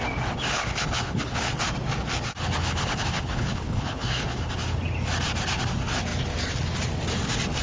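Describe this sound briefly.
A folded paper towel rubbed quickly back and forth over wet oil paint on a canvas, blending a shadow into the paint.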